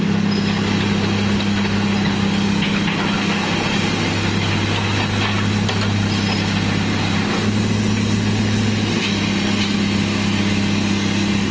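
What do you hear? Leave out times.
Hydraulic excavator's diesel engine running steadily under load while it works at the base of a steel tower.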